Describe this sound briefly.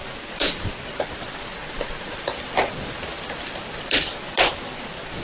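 Computer keyboard keys being pressed one at a time in slow, unhurried typing. There are about a dozen faint clicks, irregularly spaced with pauses between them.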